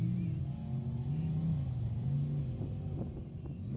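Off-road race rig's engine revving up and down in four surges, each pitch rising then falling. A few sharp clicks come in the second half.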